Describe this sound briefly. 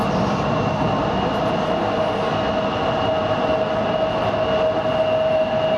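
Airbus A319 airliner's twin jet engines running loud and steady: a broad rush with a steady two-tone whine.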